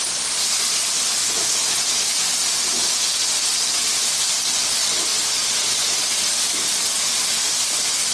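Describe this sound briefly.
French fries deep-frying in hot oil in the basket of an electric deep fryer: a steady, dense sizzle.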